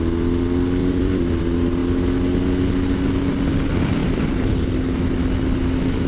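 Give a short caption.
BMW R1250 GS boxer-twin engine under way.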